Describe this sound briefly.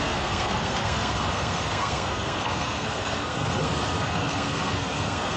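Heavy diesel machinery working.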